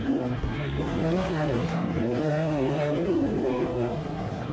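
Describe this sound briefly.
KTM 250 SX two-stroke motocross engine being ridden hard, its pitch climbing and falling again and again as the throttle is opened, closed and the gears are shifted.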